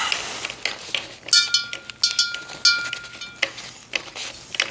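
Metal chain links clinking against each other as a wet, freshly derusted chain is wiped down with a cloth, with a cluster of light clinks in the middle.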